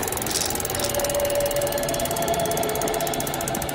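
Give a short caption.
Loud, dense mechanical clatter and hiss of running machinery.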